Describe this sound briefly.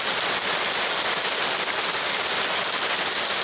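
Steady rain falling, an even hiss of many fine drops with no thunder.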